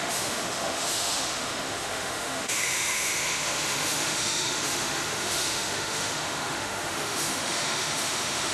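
Automatic food packaging machine running: a steady mechanical clatter with short hisses recurring every one to two seconds. A steady low hum sets in about two and a half seconds in.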